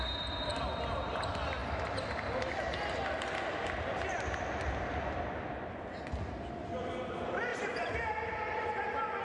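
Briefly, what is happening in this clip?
Basketball game sound in a large gym hall: a ball bouncing on the hardwood court, shoes squeaking and voices calling out.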